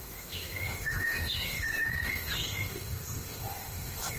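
Outdoor woodland ambience with a bird calling: several short, level whistled notes in the middle, over a low background rumble. A single sharp click comes near the end.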